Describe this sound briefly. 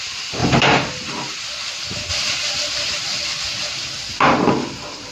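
Wooden spatula knocking and scraping in a nonstick frying pan as sliced vegetables are stir-fried.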